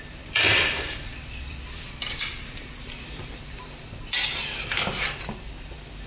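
Metal utensils clanking against a stainless steel cooking pot: two loud clanks, about half a second in and again past the middle, each ringing briefly, with a few lighter clinks between them.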